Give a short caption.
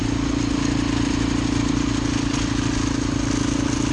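Suzuki DR-Z400's single-cylinder four-stroke engine running under way on a gravel road. The throttle eases off and opens again several times, over steady wind and tyre noise.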